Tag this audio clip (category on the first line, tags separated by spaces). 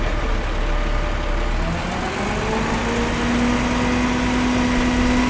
Soundscapes > Urban
Gabrbage-Truck Heavy-Equipment Trash